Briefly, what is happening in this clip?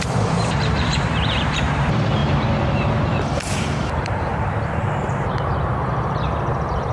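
A series of sharp clicks of golf clubs striking the ball on putts and chips, over a steady low engine hum.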